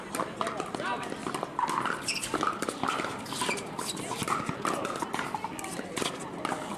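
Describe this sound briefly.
Repeated sharp pops of pickleball paddles striking the hard plastic ball, from the rally and from neighbouring courts, over a background of many voices.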